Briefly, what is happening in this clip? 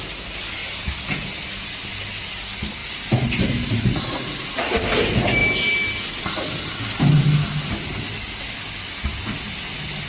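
Automatic cup filling and sealing line running, with repeated bursts of pneumatic air hiss and mechanical clunks over a steady machine hum.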